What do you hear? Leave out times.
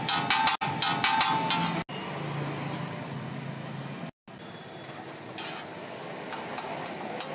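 Steel spoon scraping and tapping on a large flat iron tawa as chole with onion, tomato and paneer are mashed and stirred, over a steady sizzle from the hot griddle.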